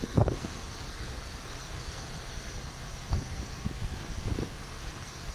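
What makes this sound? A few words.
wind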